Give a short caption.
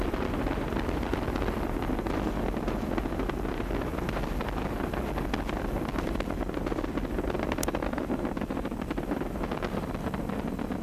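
Saturn V rocket engines thundering during ascent: a loud, steady deep rumble with dense crackle.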